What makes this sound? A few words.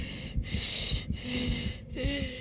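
breathing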